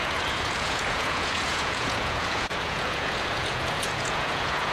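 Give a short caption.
Steady hiss of outdoor background noise.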